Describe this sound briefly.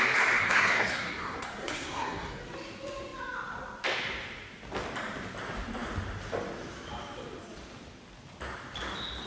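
Table tennis rallies: the plastic ball clicks sharply off the table and the rubber bats, each hit with a short high ping, in irregular runs of strokes.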